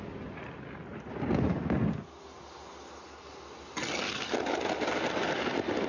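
Thunderstorm recorded on a phone. A loud crack and rumble of thunder comes about one and a half seconds in and cuts off abruptly. A second loud rushing burst of storm noise starts suddenly about three and a half seconds in.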